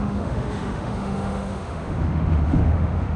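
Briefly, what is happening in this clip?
Road traffic noise.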